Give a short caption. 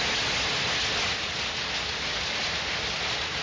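Textile mill machinery, looms among it, running together as a loud, dense, steady mechanical clatter and hiss.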